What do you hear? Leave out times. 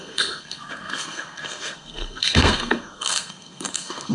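Close-miked mouth sounds of a person eating by hand: chewing with irregular crunchy bites and wet clicks.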